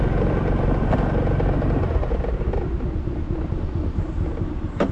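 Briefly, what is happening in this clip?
A vehicle engine running steadily while on the move.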